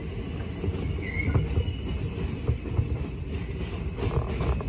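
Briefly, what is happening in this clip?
R142 subway car running along the track: a steady loud rumble of wheels on rail.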